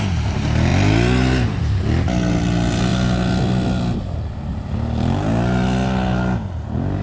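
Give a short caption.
Polaris Sportsman Highlifter ATV engine running at a steady low note.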